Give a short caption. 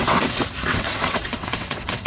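Packing tape on a cardboard box being slit with a knife and torn away, with cardboard crinkling and scraping and a few sharp clicks.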